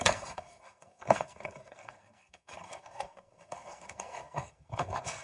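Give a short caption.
Cardboard box being opened and handled to take out a plastic KeepCup reusable coffee cup.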